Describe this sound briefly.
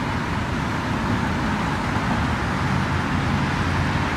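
Road traffic close by: a steady rush of passing cars on the road.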